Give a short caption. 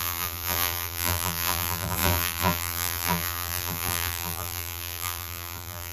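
Hands in disposable plastic gloves rubbing and mixing seasoning into salmon fillets in a stainless steel bowl: soft squishing and rustling with irregular light taps and scrapes against the bowl.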